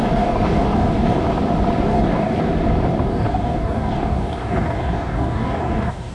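Pro scooter's wheels rolling over rough asphalt: a steady rumble with a faint hum, which drops away sharply about six seconds in, followed by a faint click.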